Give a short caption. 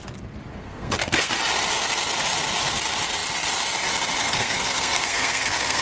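Crashed drone caught under a moving car and dragged along the asphalt: rumbling road and tyre noise with sharp knocks and cracks of its plastic body against the road.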